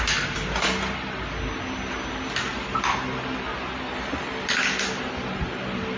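Pencil scratching on workbook paper in a handful of short strokes, over a low steady hum.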